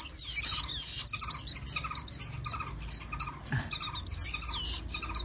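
Caged white-eyes calling: a rapid run of short, high, down-slurred chirps, several a second. A single soft knock comes about four seconds in.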